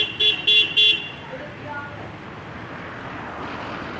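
A vehicle horn tooted four times in quick succession about a second into the clip, over steady street traffic noise.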